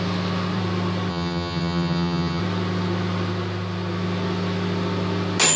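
Gorenje microwave oven running with a steady hum. Near the end its timer bell dings once with a ringing tone and the hum stops at the same moment, as the heating cycle finishes.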